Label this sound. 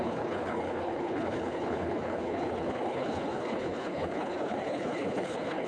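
train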